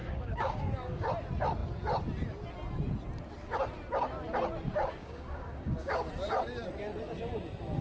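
A dog barking repeatedly in short barks: a run of about four, a pause, then about six more, over a steady low rumble.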